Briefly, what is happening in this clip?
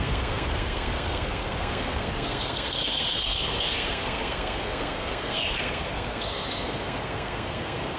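Forest ambience.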